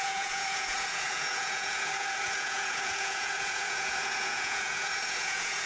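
Handheld hair dryer running steadily: an even rush of blown air with a steady motor hum. It is blowing hot air to dry water out of electric scooter wiring.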